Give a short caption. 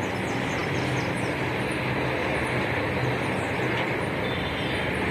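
Steady outdoor background noise with a low hum beneath it and faint, short high chirps scattered through.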